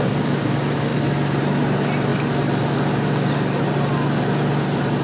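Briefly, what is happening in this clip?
Steady outdoor background: a constant high-pitched insect drone over a low steady hum, with no distinct event.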